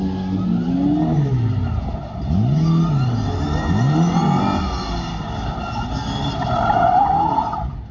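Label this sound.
car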